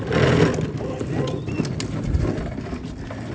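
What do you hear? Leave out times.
Hard plastic wheels of a push-along ride-on toy car rolling and rattling over a concrete sidewalk.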